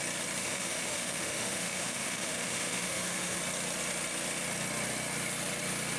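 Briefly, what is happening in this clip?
Portable bandsaw sawmill sawing through an oak log: its small gas engine runs steadily under load while the band blade cuts, the engine note shifting slightly a few times.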